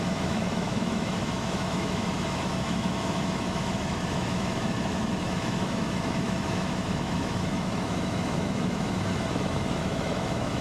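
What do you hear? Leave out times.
Helicopter's turbine engine and rotor running steadily, a constant whine over a low hum.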